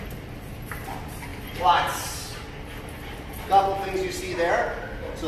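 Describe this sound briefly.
A man's short spoken commands to a dog, with a few light metallic clinks from the dog's chain leash and prong collar.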